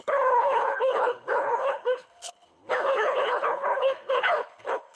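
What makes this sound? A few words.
dog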